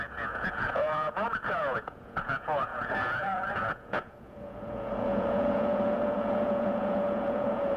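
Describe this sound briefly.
Old 1970s fire-department two-way radio traffic: thin, narrow-band, hard-to-make-out voices over the channel.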